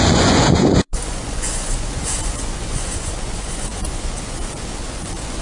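Steady, even hiss of outdoor background noise on a camera microphone in a wooded setting, starting after a sudden cut about half a second in, with a few faint light ticks.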